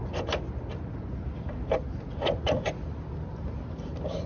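A few light clicks and knocks from hands working at a scooter's front wheel and brake caliper, the loudest a little under three seconds in, over a steady low rumble.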